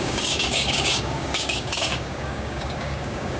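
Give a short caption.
A metal spatula scraping and clanking rapidly against a steel wok as fried rice with egg and greens is stir-fried, over steady sizzling.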